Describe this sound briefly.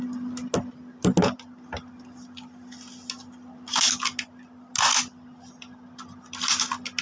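X-Shot blowback toy blaster pistol being worked by hand.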